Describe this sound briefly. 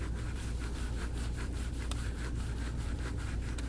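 Gua sha tool and hands scraping and rubbing across oiled skin in repeated strokes, over a steady low hum.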